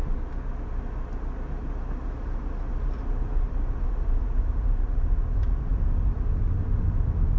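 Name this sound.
car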